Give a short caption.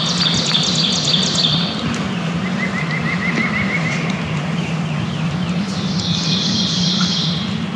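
Songbird singing in spring woods.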